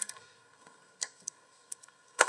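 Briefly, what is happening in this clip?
Ratchet wrench clicking through its last few strokes while tightening the spray gun's fluid tip.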